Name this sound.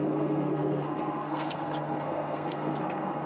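boat motor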